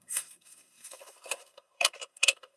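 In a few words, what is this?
table saw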